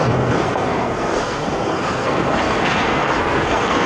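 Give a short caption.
Ice hockey on an indoor rink: the rink's steady background noise with light clicks of sticks and skates on the ice.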